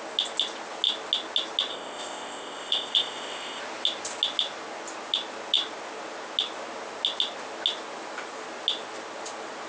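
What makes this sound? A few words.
Geiger counter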